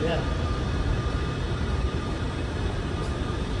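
Steady background noise of a large maintenance hangar: an even low rumble and hiss with a faint steady hum, as from ventilation and shop machinery.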